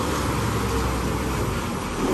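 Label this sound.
truck engine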